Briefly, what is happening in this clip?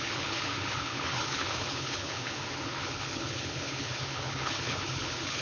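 Choy sum and garlic sizzling as they are stir-fried in a hot wok, turned over and over with a spatula.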